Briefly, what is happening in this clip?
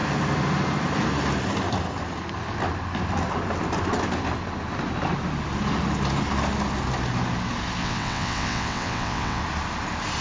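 Diesel engine of a CCC Labrie MSL side-load garbage truck running steadily at idle.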